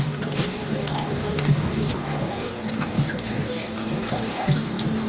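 Bubble wrap crinkling and rustling as it is handled and folded, a continuous stream of small crackles over a low steady hum.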